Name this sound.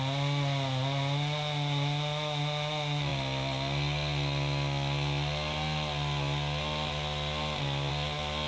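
sawmill engine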